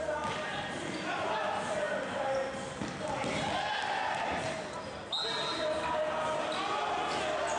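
Ball kicks and bounces echoing off the floor and walls of a sports hall during an indoor football match, over the continuous voices and calls of players and spectators.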